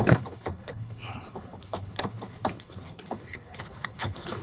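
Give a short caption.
Light scattered clicks and knocks of a screwdriver and gloved hands working the screws and plastic housing of a pickup's ignition switch under the steering column.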